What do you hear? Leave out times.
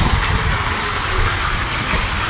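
Steady city street ambience: the hiss of traffic with a low, uneven wind rumble on the microphone.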